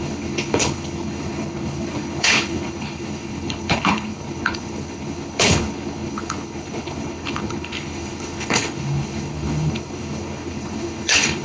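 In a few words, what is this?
hand tools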